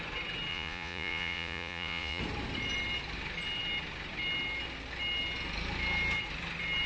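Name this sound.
reversing alarm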